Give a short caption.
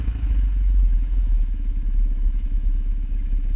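A motor vehicle's engine running steadily under way, its pitch rising and falling as it revs, with a constant low rumble and intermittent knocks and rattles.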